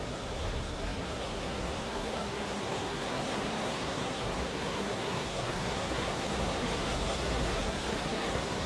Soundscapes > Nature
A recording of wind passing through some trees at Macclesfield Forest.
forest, field-recording, nature, wind, trees